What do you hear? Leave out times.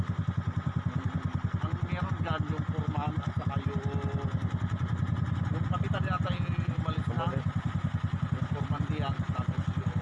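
Motorcycle engine idling steadily, with voices talking over it at times.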